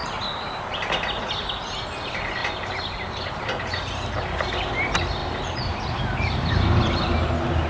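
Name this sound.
birds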